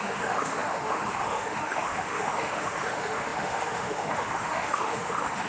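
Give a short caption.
Small rocky stream splashing over low cascades between boulders: a steady rush and babble of running water.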